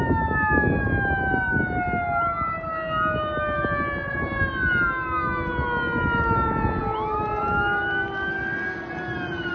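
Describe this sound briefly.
Fire engine siren wailing.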